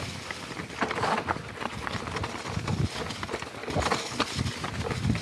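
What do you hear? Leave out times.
Mountain bike riding down a rocky, leaf-covered trail: tyres rolling over leaf litter and loose stones, with irregular knocks and rattles as the bike jolts over rocks.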